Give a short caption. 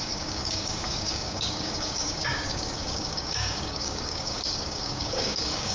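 A spoonful of ghee melting and sizzling in a small frying pan over a gas flame.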